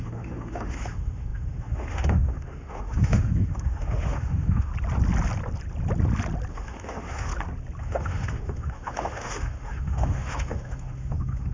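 Double-bladed paddle strokes from a Huki S1-A surfski, about one a second on alternating sides, each blade catching the water with a short splash over a steady low rumble.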